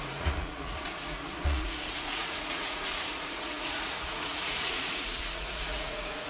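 Upright vacuum cleaner running steadily as it is pushed and pulled over carpet, sucking up a trail of dark granular debris. Two low thumps come about two-thirds of a second and one and a half seconds in, and the noise turns brighter and hissier around four and a half seconds in.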